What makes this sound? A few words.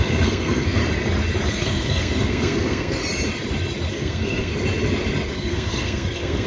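freight train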